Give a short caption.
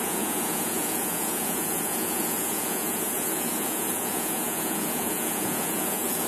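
Spray polyurethane foam gun spraying foam into wall cavities: a loud, steady rushing hiss, with a few faint clicks.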